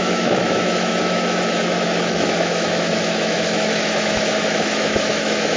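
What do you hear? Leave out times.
Tow boat's engine running steadily at speed, mixed with wind and the hiss of the boat's wake and spray.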